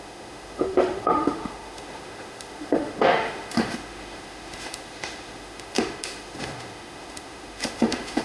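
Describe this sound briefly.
Aluminium cylinder head being set down and worked into place on the engine block over a new head gasket: a dozen or so irregular metal clunks and knocks, some ringing briefly.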